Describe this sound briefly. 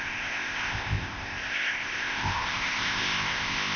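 Vehicle engines revving under load as an SUV stuck in snow is towed and pushed.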